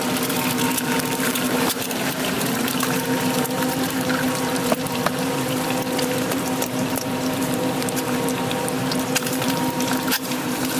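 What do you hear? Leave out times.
Egg frying in hot oil in a nonstick frying pan.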